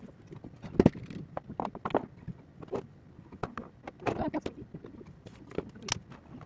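Irregular light knocks, clicks and rustles of things being picked up and set down on a desk, with a paper towel being handled; the sharpest click comes near the end.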